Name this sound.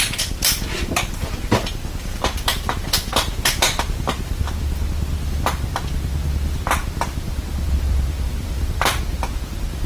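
hand tools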